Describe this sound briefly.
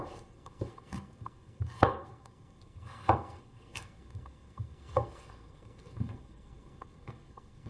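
Victorinox Fibrox santoku knife slicing through raw potato, each cut ending in a knock of the blade on a wooden cutting board.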